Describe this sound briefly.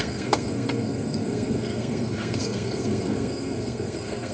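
A steady, high insect drone in outdoor summer ambience.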